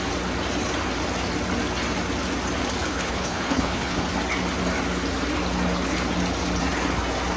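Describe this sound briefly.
Water from the filtration flow running steadily into a large fish tank, a constant trickling stream with a faint low hum beneath it.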